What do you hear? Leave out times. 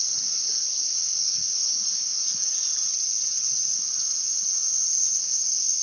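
A loud, steady chorus of insects shrilling without a break, high-pitched and unchanging throughout.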